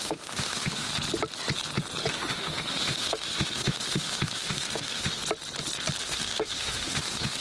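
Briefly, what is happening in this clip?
Open wood fire crackling under squid cooking on a flat hot stone, with many sharp irregular pops and crackles.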